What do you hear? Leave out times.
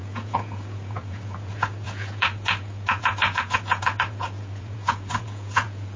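Kitchen knife slicing peeled garlic cloves on a wooden cutting board.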